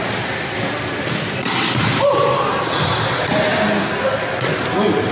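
Two sharp volleyball impacts, about two seconds apart, each echoing in a large gym hall.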